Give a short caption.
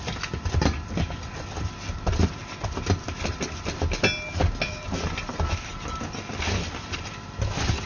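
Roof tear-off work: irregular knocks and clatter from old asphalt shingles being pried up and thrown down, over a constant low rumble, with workers' voices now and then.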